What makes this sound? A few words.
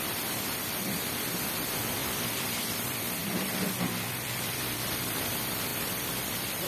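pressure washer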